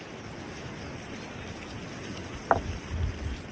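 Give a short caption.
A few light clinks and knocks of a fork and clay tableware.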